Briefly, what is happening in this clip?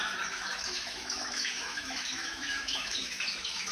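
Water trickling and splashing steadily into a garden koi pond, a continuous fine pattering, with a low hum that comes and goes.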